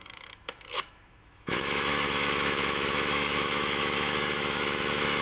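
Kawasaki TJ27 brush cutter's small two-stroke engine: a short lull with a couple of sharp clicks, then the engine starts abruptly about one and a half seconds in and runs at a steady speed for about four seconds. Near the end it is switched off, dropping in pitch as it dies away.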